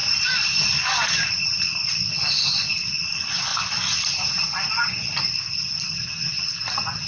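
Insects droning steadily at a few fixed high pitches, with scattered soft rustles and ticks from dry leaves as a long-tailed macaque picks through the leaf litter.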